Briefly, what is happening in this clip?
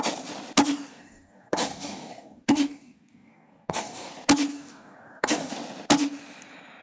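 A 42-shot 'Bamboozled Brothers' consumer firework cake firing shot after shot.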